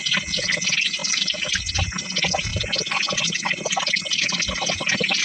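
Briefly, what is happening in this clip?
Wet concrete mix pouring and slopping out of a small plastic cup onto a flat deck, a dense run of crackly wet splats as it piles up. Birds chirp steadily in the background.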